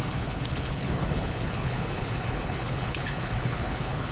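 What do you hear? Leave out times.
A steady low machine hum, with scattered short crackles and ticks of masking tape being peeled off painted metal parts.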